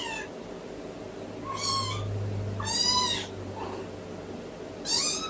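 A three-week-old kitten meowing four times in short, high, falling calls, the third the loudest. It is calling for attention rather than from hunger, having been fed and nursed a few hours before.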